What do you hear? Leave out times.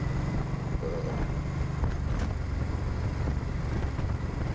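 Cruiser motorcycle's engine running steadily while riding at town speed.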